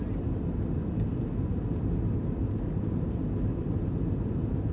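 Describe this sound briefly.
Airbus A321 cabin noise during the climb after takeoff: a steady low roar of the jet engines and airflow heard inside the cabin.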